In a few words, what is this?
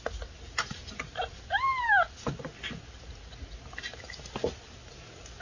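kitten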